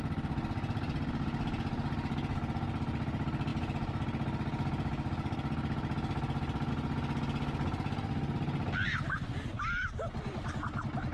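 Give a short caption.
Engine of a motorized outrigger boat running steadily underway, a constant drone with even harmonics.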